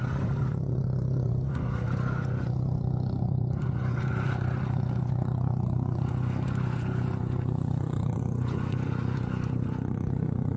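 Small fishing boat's engine running steadily: an even, low hum with no change in pace.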